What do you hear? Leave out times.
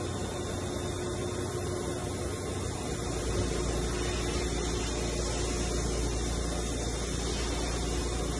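Steady hum of a powered-up Hitachi Seiki HG400III horizontal machining center.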